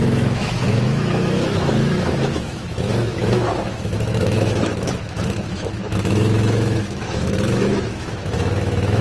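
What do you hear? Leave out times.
Can-Am ATV engine revving up and down unevenly as the quad churns through a muddy creek, with water splashing around the wheels.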